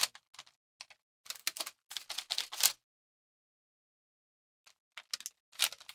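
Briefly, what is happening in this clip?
Light crinkling of paper and quick clicky ticks as gloved hands handle a paper lining, press a sheet down onto wet epoxy and spread epoxy with a wooden craft stick. The sounds come in short clusters.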